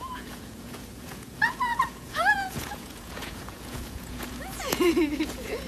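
A woman's voice: two short high squeals about one and a half seconds in, then a burst of laughter near the end.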